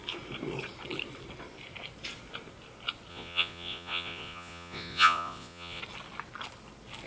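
Close-up chewing and biting of a person eating, wet mouth sounds with scattered crunches and small clicks, and one sharper click about five seconds in.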